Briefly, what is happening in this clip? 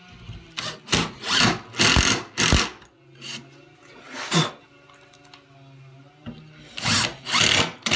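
Cordless drill boring into a pine board.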